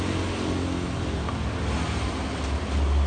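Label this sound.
vehicle engine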